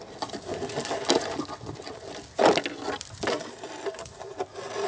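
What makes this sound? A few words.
rustling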